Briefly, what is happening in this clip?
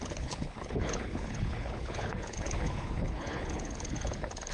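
Mountain bike rolling fast down a dirt trail strewn with dry leaves: tyre rumble with a steady clatter of rattles and knocks as the bike goes over bumps.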